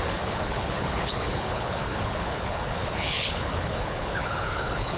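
Siberian jay giving one short, harsh scolding call about three seconds in, mobbing a perched northern hawk owl, over quiet forest background with a few faint thin bird whistles.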